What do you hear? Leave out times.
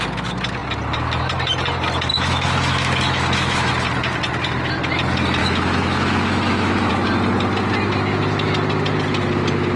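T-34 tank's V12 diesel engine running as the tank drives off across dry ground.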